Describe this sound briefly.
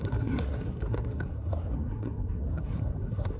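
Road noise inside a moving car's cabin: a steady low rumble from the tyres and drivetrain, with many small knocks and rattles from a rough road surface.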